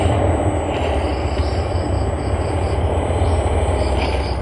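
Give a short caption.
A 1/14-scale RC hydraulic wheel loader crawling over dirt, running with a steady low hum, while insects chirp in short repeated trills in the background.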